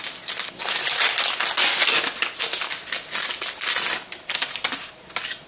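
Foil booster pack wrapper of a trading card game crinkling and tearing as it is opened, in irregular crackles that die away near the end.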